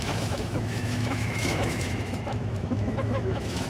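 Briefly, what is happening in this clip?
Chickens clucking softly while scratching and pecking through dry leaf litter, with the dry leaves rustling and crackling in many short ticks.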